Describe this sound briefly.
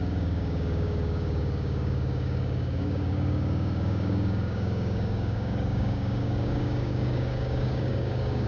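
An engine running continuously, its speed dipping and rising again a few times.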